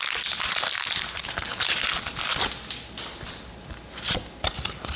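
Foil wrapper of a Pokémon booster pack being torn open and crinkled: a dense crackle for the first two and a half seconds or so, then a few scattered crinkles.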